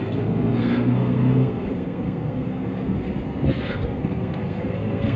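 Toyota car heard from inside the cabin while driving: a steady low engine drone under road noise, with a few short rushes of higher noise.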